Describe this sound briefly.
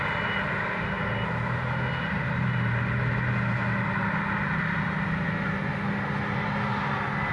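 Claas Jaguar self-propelled forage harvester working under load, chopping grass and blowing it out through its spout, with the tractor hauling the trailer alongside. The engines give a steady drone over the rush of the chopping and blowing.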